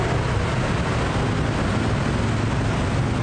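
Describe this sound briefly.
Steady noise of busy street traffic running past.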